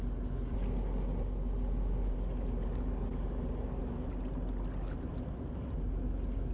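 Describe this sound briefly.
Steady low drone and hum of a large ship's machinery on the river, an even rumble with a constant hum above it.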